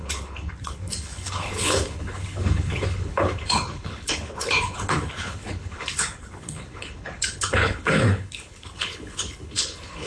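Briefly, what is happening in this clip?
Spoons and chopsticks knocking against ceramic bowls, a metal pot and a metal tray during a shared meal: scattered clinks, some ringing briefly, with eating sounds between them.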